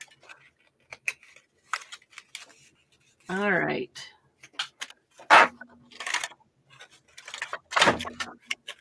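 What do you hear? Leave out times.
A handheld paper circle punch being worked along a sheet of patterned cardstock, giving sharp clicks and clacks between paper rustling.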